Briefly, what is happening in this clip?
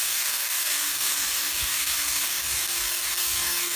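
Chongcai (chopped mustard greens with chili, garlic and diced pork) steadily sizzling as it fries in an iron wok, with no stirring.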